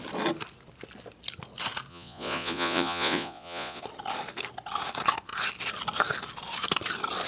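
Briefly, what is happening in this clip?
Close-up crunching and chewing of powdery refrozen ice, many dense, irregular crunches with short lulls between mouthfuls.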